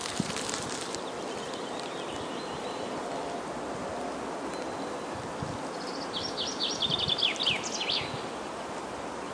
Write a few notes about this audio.
field recording in the forest behind the Hiukkavaara school, in collaboration with Hiukkavaaran koulu